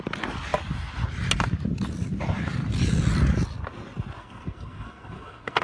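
Ice skate blades scraping and carving across pond ice, heaviest about one to three seconds in, with several sharp clacks of hockey sticks striking the puck.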